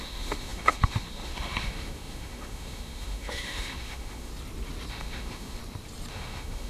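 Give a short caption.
Steady wind rumble on a body-worn action-camera microphone. A few sharp clicks and knocks from handling a baitcasting rod and reel stand out.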